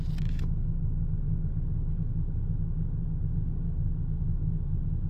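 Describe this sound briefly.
Truck diesel engine idling steadily, heard inside the cab as a low rumble.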